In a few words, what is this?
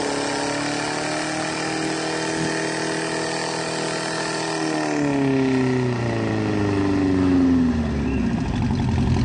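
fire pump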